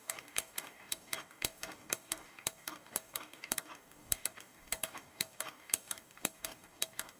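Bosch fuel injector from a 1983 Porsche 944 clicking as a pulser rig fires it, about four sharp clicks a second, while cleaning solvent is flushed through it. The clicking stops near the end.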